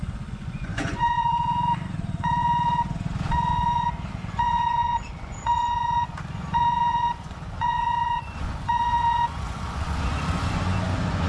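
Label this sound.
crossing beeper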